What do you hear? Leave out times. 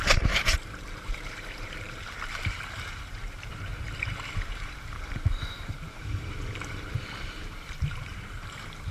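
Choppy sea water sloshing and splashing around a camera held at the surface, with wind on the microphone and irregular knocks.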